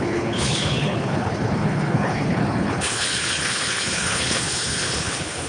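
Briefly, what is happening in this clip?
Steady low rumble of heavy diesel buses and trucks on a ferry's lower vehicle deck.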